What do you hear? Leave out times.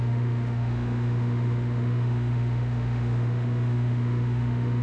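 Boat's outboard motor running steadily at cruising speed, a constant engine drone with the rush of wind and water from the hull cutting through the lake.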